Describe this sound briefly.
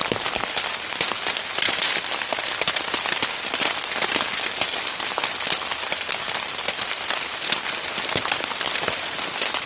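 Steady rain, a constant hiss with many irregular sharp ticks of drops striking nearby surfaces.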